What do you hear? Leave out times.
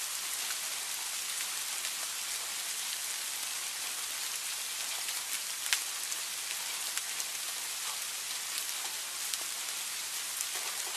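Rain falling on leaves and plants: a steady, even hiss with scattered sharper drop hits.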